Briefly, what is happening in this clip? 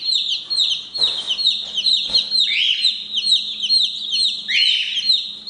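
Brahma chicks in a brooder peeping all at once: dense, high-pitched cheeping from many chicks, with a few brief knocks here and there.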